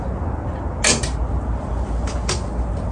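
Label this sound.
riding tiller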